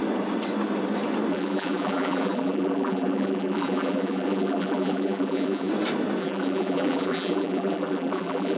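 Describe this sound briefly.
Passenger train running along the track, heard from inside the carriage: a steady rumble of the wheels on the rails with a few sharp clicks.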